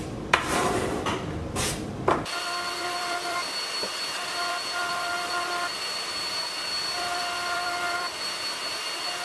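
Three strokes of a hand plane shaving a cherry leg, then a jointer running with a steady hiss and a high thin whine, its tone shifting as the board is fed along the fence.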